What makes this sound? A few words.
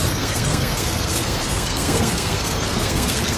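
thunderstorm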